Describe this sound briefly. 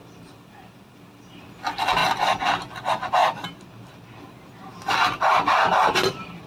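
Cleaver slicing red chilies lengthwise on a wooden cutting board: three runs of quick back-and-forth sawing strokes, with a single sharp knock between the first two.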